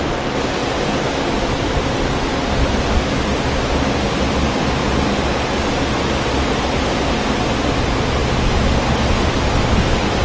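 Water-damage drying equipment running: centrifugal air movers and dehumidifiers blowing a steady whoosh with a low hum beneath, drying out a flooded room.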